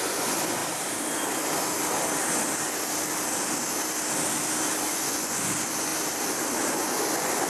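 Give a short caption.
Active 2.0 electric pressure washer running with water spraying hard from the gun, a steady loud hiss over the hum of the motor.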